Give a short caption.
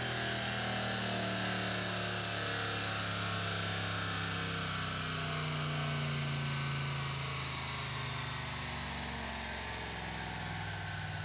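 Mercedes-Benz E55 AMG's supercharged V8 running on a chassis dyno.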